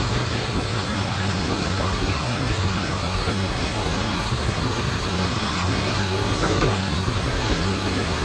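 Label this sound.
glider airflow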